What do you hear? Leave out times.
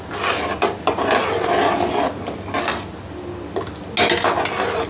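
Metal ladle stirring thick tamarind chutney in a metal kadhai, with irregular scrapes and clinks against the pan.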